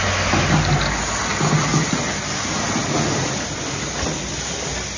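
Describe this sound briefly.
Cap plug inserting and pressing machine for 5-gallon water barrel caps running, with a steady hiss of compressed air from its pneumatic cylinders.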